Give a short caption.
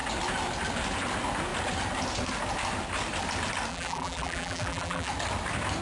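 Shod hooves of a coach-horse team clip-clopping on cobblestones, a dense run of clattering steps, with the coach's wheels rolling over the cobbles.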